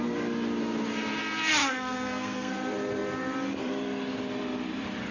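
Superbikes passing at speed; one flies by about one and a half seconds in, its engine note dropping sharply in pitch as it goes past, and a steady engine tone then carries on and slowly fades.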